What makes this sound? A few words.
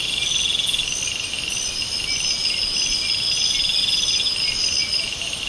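cricket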